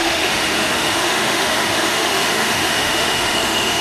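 Countertop blender motor running at steady high speed, blending fruit and ice cream. A constant high whine sits over the whirring of the blades and liquid.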